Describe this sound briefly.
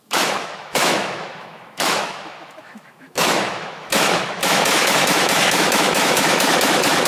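Semi-automatic firearm shooting.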